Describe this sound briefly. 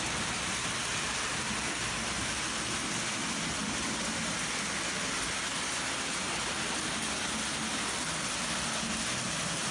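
Model train running on three-rail O-gauge track.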